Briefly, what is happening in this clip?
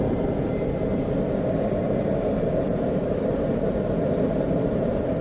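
Homemade pellet burner running steadily with a dense roar from its fan and flame.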